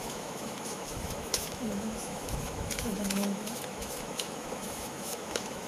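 A deck of tarot cards being shuffled by hand, with scattered soft clicks and snaps of the cards. The loudest snap comes about a second in. Two short low tones, like a hum or a coo, come about one and a half and two and a half seconds in.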